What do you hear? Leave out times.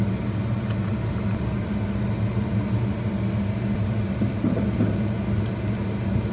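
Steady low mechanical hum of a kitchen appliance running.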